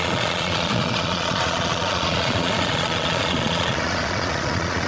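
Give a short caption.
Tractor engine and the threshing machine it drives, running steadily under load: a loud, continuous mechanical drone.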